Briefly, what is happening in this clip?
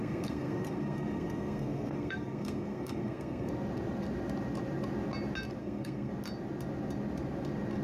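Hand hammer striking hot iron on an anvil.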